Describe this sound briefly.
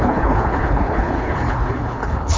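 A few short, faint scrapes and knocks from a garden fork working compost in a wooden bin, over a steady low background hiss.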